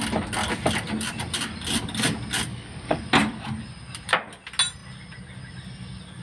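Socket ratchet wrench clicking in quick, irregular runs as a bolt on the Gran Max's left engine mount is worked loose. The clicking thins out about halfway through, followed by a single sharp metallic clink.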